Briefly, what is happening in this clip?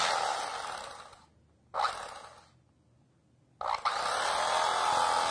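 Cuisinart CEK-30 electric carving knife running as its reciprocating serrated blades slice through a tomato: a motor whine with a buzzing saw-like edge.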